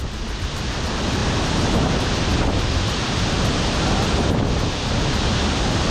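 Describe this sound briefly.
Steady, loud rush of a 25–30 m waterfall heard from the plunge pool at its foot.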